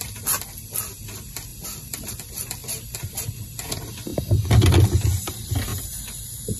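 Soapy water gurgling and crackling in quick, irregular pops on the top of a 2006 Land Rover LR3's front passenger-side air strut. This is air escaping through the foam, the sign of a leaking strut. A few heavier low thumps come about two thirds of the way in.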